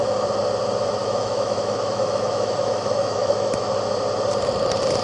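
Cooling fan in the base of a Sparkmaker SLA resin 3D printer running steadily while its UV light cures the resin. A faint tick comes about three and a half seconds in.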